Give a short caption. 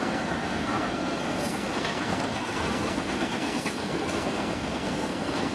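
Freight train cars rolling past close by: a loud, steady noise of steel wheels running on the rails, with frequent clickety-clack of the wheels going over the track.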